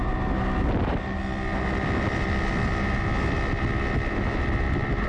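Motorcycle riding along at speed: a steady engine hum under heavy wind noise on the microphone. It starts abruptly.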